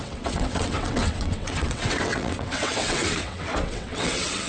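Cardboard packaging box being opened and handled: the lid and flaps rub and scrape against each other, with scattered light knocks.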